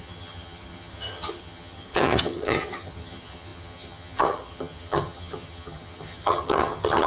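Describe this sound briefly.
Spoon tapping and scraping against a mixing bowl while stirring a runny glue, shaving-cream and saline slime mixture that has not yet set into slime.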